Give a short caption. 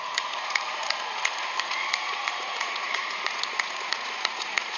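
Large audience applauding.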